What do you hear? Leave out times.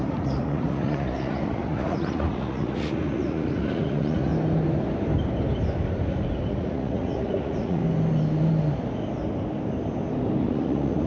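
Orange-and-white cat snoring in its sleep.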